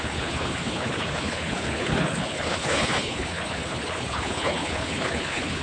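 Steady rushing noise of sea surf and wind, with a brief low thump about two seconds in.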